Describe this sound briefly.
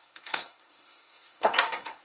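A deck of Tarot de Marseille cards handled by hand: shuffled, fanned out and two cards pulled and laid on a wooden table, heard as four short bursts of card rustle and snap.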